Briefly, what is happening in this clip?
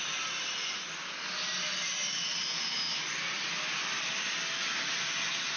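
A few hammer knocks on a steel luggage carrier.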